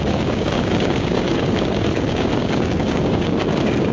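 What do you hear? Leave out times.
Motorcycle riding at steady road speed: an even rush of wind over the microphone, with the bike's engine and tyre noise blended underneath.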